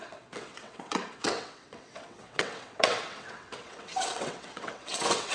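A cardboard product box being opened and handled: irregular knocks, scrapes and rustling as its flaps are bent back and the box is tipped and shaken, busiest in the second half.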